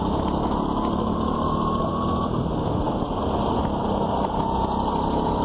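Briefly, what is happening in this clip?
Small single-cylinder go-kart engine heard from the driver's seat.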